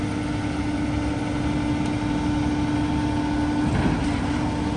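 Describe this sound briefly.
Concrete mixer truck reversing.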